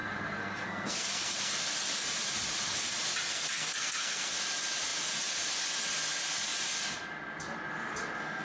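Hyundai-Kia SKT-21 CNC lathe running, with a loud steady hiss that starts about a second in and cuts off about seven seconds in, and a few sharp clicks partway through; the machine's hum goes on under it.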